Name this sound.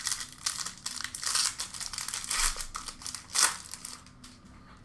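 card packs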